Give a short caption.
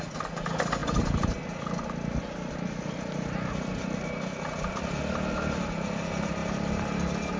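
A motor vehicle's engine running steadily at speed.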